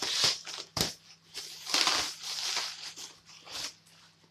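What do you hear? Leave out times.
Plastic wrapping and packing tape being torn and crinkled by hand while a parcel is unwrapped, in irregular rustling and ripping bursts.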